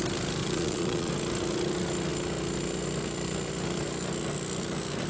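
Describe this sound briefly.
Toro 621 QZR single-stage snow blower's four-stroke engine running steadily under load while its auger churns through and throws snow.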